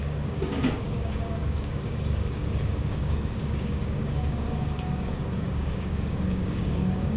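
Steady low mechanical hum from running machinery, with one sharp click about half a second in.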